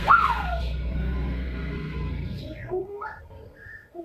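A short voice sound that rises then falls in pitch just after the start, over a steady low hum that dies away about three seconds in; brief voice fragments follow near the end.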